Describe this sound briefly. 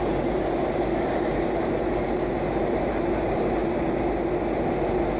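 Steady cabin noise inside a Boeing 757-200 airliner in flight: an even rush of engine and airflow noise with a constant low hum, unchanging throughout.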